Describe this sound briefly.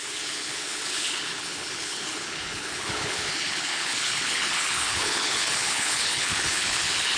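Steam locomotive hissing loudly as it vents steam.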